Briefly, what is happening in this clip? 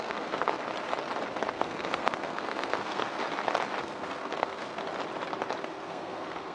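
Kitchen knife slicing carrots and potatoes on a wooden cutting board.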